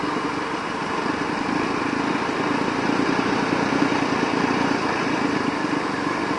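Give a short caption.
A 2019 Yamaha WR450F's single-cylinder four-stroke dirt-bike engine running on the move.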